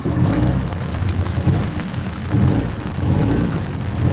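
Rain falling steadily, with a heavy low rumble underneath that swells near the start and again near the end, and a few sharp taps.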